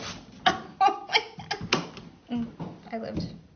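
Old push-button wall light switch being pressed, giving a few sharp clicks, the loudest about one and a half seconds in. Soft laughter and voices run around the clicks.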